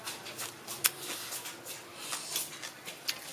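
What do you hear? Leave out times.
Close-up eating sounds: chewing and lip-smacking with many short wet clicks as a mouthful of soup and chicken is eaten.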